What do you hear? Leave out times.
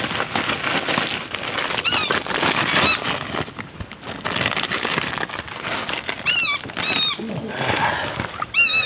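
Plastic instant-noodle packets crinkling as they are handled and opened over a boiling pot.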